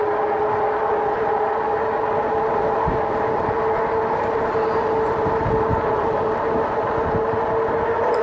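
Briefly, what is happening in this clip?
Electric bike's geared rear hub motor whining steadily under power, several steady tones that waver slightly with speed, over a rushing noise from the ride.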